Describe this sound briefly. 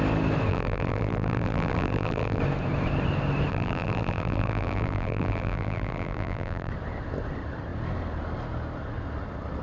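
Motorcycle engine running on the move, heard through wind rush on a helmet microphone.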